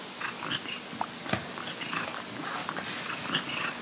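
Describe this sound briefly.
Cat grooming a person's hair: faint, irregular licking and nibbling, soft wet clicks and smacks of tongue and teeth, a little louder now and then.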